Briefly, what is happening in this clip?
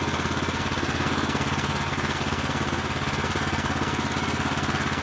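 Woodland Mills HM130MAX portable bandsaw mill's engine running steadily under load as the saw head is pushed through a log.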